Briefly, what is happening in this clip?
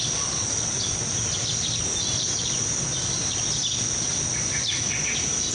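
Outdoor ambience.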